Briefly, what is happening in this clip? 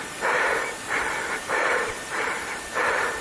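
A person breathing hard close to the microphone.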